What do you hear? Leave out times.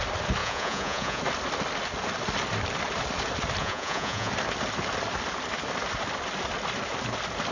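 Water and stocked trout gushing out of a large discharge pipe and splashing into a pond in a steady rush.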